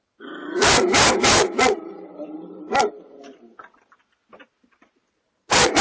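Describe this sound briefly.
Husky-type dog barking in alarm at a black bear close by on the porch.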